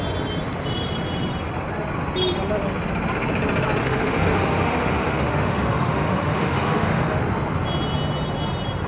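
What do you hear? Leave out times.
Busy city street traffic: a steady wash of car, scooter and bus engines and tyres, with several short horn beeps scattered through and people talking around.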